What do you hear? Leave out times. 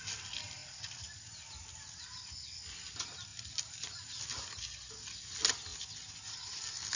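Layers of a burnt computer circuit board being peeled apart by hand.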